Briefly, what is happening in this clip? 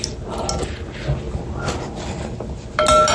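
A metal spoon clinks and scrapes against a glass bowl while scooping a thick papaya and coconut purée, with faint sounds of eating in between. The loudest clink.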